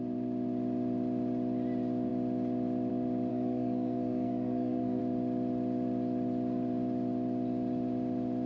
Sound effects > Other mechanisms, engines, machines
Various machines, mechanisms, motors and devices, exploratorium recording project zoom F3/immersive soundscapes ORTF